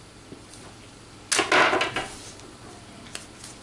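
A short, loud swishing scrape about one and a half seconds in, dying away within a second, as a piece of pizza dough is cut and pulled off a plastic cutting board.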